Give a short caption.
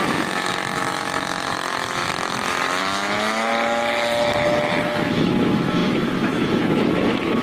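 Propeller engines of radio-controlled scale WWI biplane models in flight.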